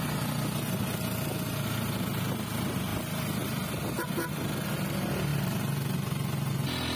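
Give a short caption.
A vehicle's engine running while driving along a road, with a steady hum under a haze of road noise.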